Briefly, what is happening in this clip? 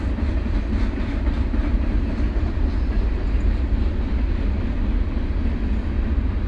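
Diesel freight train running, a steady deep rumble.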